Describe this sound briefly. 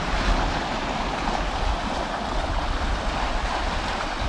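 Waves washing onto a beach.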